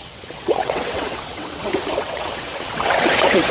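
Water splashing and sloshing as a Labrador retriever and a person wade through a shallow river, building up and getting louder toward the end.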